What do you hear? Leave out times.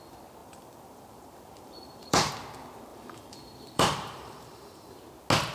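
Axe chopping into a standing conifer trunk: five sharp chops at uneven intervals, each ringing briefly, while a small tree is felled for firewood.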